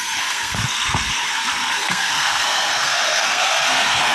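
Small waterfall rushing, a steady hiss of falling water that grows slowly louder, with a few soft thumps and a click in the first two seconds.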